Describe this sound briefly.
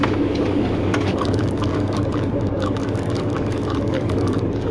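Boat engine running with a steady low hum, with scattered light clicks and ticks over it from the conventional fishing reel being worked by hand.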